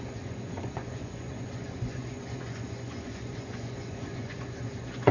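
Kitchen chimney (range hood) exhaust fan running with a steady hum. A single short knock near the end.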